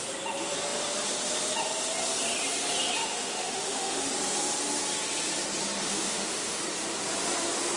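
Keihan Electric Railway electric train pulling away from the platform and gathering speed, a rising traction-motor whine over a steady rush of wheel and air noise.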